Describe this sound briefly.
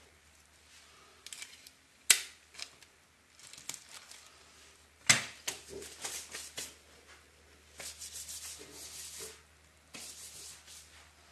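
Scattered clicks, taps and light rustles of hands handling painting supplies around a canvas on a plastic-covered table.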